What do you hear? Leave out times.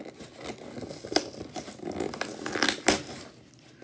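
Packing tape being pulled and torn off a cardboard shipping box, with irregular rustling and scraping of the cardboard and a few sharp rips.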